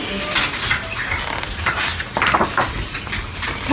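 Pages of a large hardback photo book being turned and handled: quiet paper rustling with a few soft taps, the loudest a little past the middle.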